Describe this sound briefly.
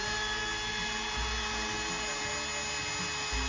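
Makita compact trim router running steadily with a high whine as its bit cuts a slot into plywood, the slot for the head of a movable fence's adjusting screw.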